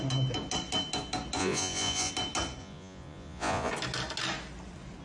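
Steel ladle knocking and scraping against a metal kadai as thick gravy is stirred: a quick run of sharp metallic clinks, about five a second with a faint ring, for nearly three seconds. After a short pause comes a second, shorter cluster of knocks.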